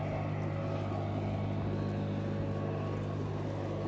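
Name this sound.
chicken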